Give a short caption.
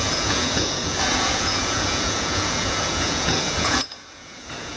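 Continuous loud clattering din of blacksmith-workshop machinery.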